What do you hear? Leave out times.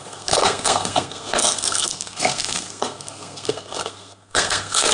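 Cardboard hobby boxes of 2022-23 Panini Revolution basketball cards being torn open, and the foil card packs inside crinkling as they are pulled out and stacked. The sound comes in irregular bursts of tearing and rustling.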